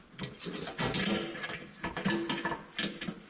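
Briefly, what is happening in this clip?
Irregular clicks, taps and knocks from hand work on a Bennett trim tab actuator and its metal fittings against the aluminium trim tab.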